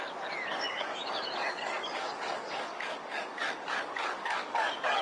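Small birds chirping and singing, joined about one and a half seconds in by a fast, even run of repeated animal calls, about three a second, that grows louder toward the end.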